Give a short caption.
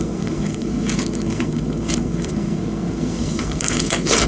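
Hands stretching, pressing and kneading a thick, fluffy slime, with quick sharp crackles and pops as air pockets in it burst.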